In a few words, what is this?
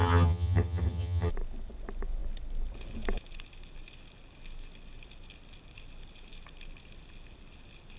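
water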